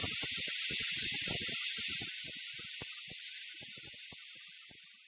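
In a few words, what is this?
hiss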